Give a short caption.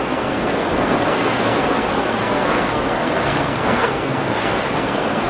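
Wind buffeting the microphone over churning waves and boat wake.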